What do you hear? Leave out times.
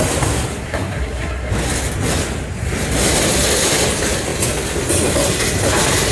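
Freight cars of a Norfolk Southern salt train, covered hoppers among them, rolling past close by: steady wheel-on-rail noise with occasional clicks.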